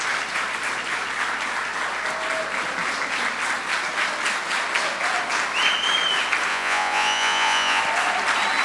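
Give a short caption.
Large audience applauding in a long, steady round of clapping, with a few voices cheering over it.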